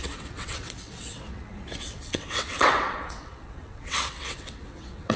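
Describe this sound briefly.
Hand work on wood pieces at a workbench: scattered scraping and rubbing.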